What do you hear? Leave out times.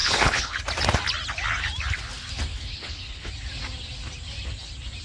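Jungle bush quail calls.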